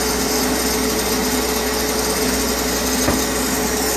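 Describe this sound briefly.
Hot air rework tool blowing steadily, a constant hiss with a low hum, as it heats the solder joints of an LCD's ribbon cable to desolder the old screen.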